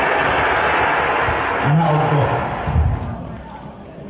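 Crowd applauding, a dense clatter of clapping that fades away over the last second or so, with a man's voice calling out briefly near the middle.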